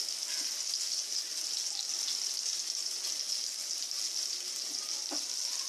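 Rice-flour-coated black pomfret (halwa) shallow-frying in oil on a hot tawa: a steady sizzle with fine crackles.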